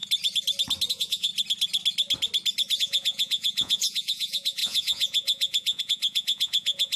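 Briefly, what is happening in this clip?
Lovebird singing its long 'ngekek' chatter: a high-pitched, very rapid run of chattering notes with no break, wavering slightly in pitch.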